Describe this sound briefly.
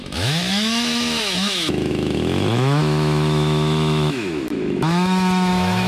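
Two-stroke chainsaw revving in several bursts, its pitch sweeping up and down.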